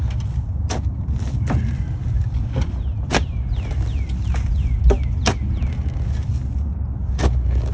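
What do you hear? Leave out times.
A long-handled steel shovel digging into the soil of a flower bed.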